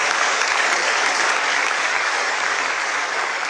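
Audience applauding, steady and dense, dying down a little near the end.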